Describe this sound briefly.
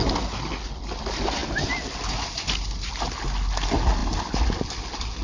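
Dogs splashing and wading through shallow river water, a steady wash of water noise broken by irregular slaps and sloshes as they bound through it.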